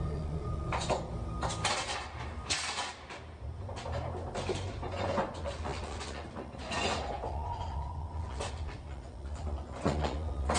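Steel load chains clanking and rattling against a steel coil and the trailer as the load is chained down, a string of sharp metallic knocks, over a steady low hum that drops away after the first couple of seconds and returns near the end.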